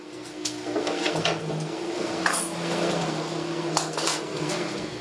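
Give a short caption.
Steel pipe clamps being loosened and lifted off a wooden table frame: scattered metal clinks and knocks as the clamp jaws and pipes are handled, over a steady low hum.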